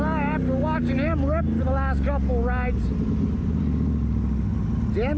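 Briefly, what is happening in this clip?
ATV engine running under throttle on a rough dirt trail, its revs rising and falling over and over.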